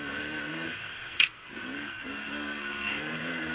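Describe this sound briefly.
Dirt bike engine revving up and down over and over as the rider rolls the throttle on and off and shifts.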